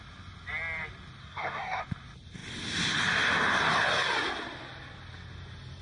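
Two shouted countdown calls about a second apart, then a model rocket lifting off. Its motor's rushing hiss starts about two and a half seconds in, holds for about two seconds and fades as the rocket climbs away.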